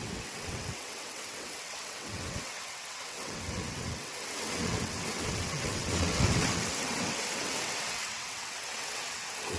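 A tall waterfall pouring into its plunge pool: a steady rush of falling water. Wind buffets the microphone in irregular low gusts, strongest a little past the middle.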